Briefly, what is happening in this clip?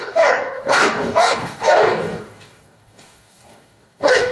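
Steady rumbling noise for most of the first two-thirds.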